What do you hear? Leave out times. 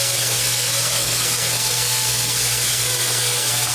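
Dental suction running with a steady hiss over a low hum.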